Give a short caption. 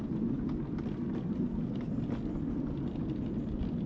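A miniature railway train running on its track: a steady rumble that holds its level throughout, with faint clicks.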